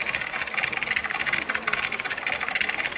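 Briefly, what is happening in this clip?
Recorded engine noise, a steady, choppy running sound, played over the hall's speakers as part of the routine's soundtrack.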